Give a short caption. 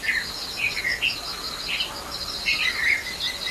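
Many birds chirping and calling at once, short rapid chirps overlapping throughout, over a steady high insect trill.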